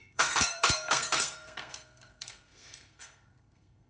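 A fast string of airsoft pistol shots, the BBs clanking on small steel target plates: about five sharp metallic hits in little more than a second, one plate ringing on briefly, then a few fainter clicks.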